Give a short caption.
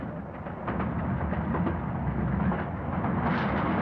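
Steam train running at speed.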